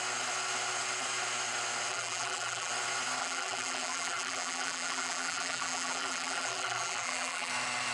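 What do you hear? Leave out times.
Small nitro glow engine of a Tamiya TGX 1/8 RC car running steadily on a stand, wheels off the ground, with a high buzzing whine.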